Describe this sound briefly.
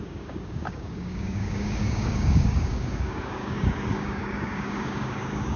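Road traffic on wet pavement.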